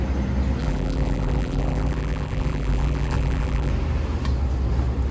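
Steady low background rumble of street noise, with a few short, sharp clicks in the second half.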